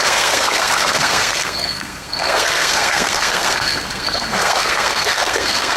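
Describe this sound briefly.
Pool water splashing and sloshing as a swimmer surfaces from a head-first dive and swims.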